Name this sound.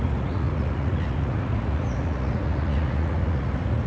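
cargo ship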